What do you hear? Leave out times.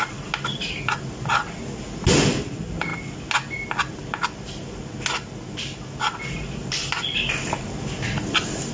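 Kitchen knife slicing boiled beetroot on a plastic cutting board: irregular light taps of the blade meeting the board.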